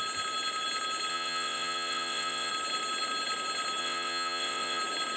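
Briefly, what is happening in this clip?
Electric railway warning bell, of the kind at a level crossing, ringing nonstop at an even level.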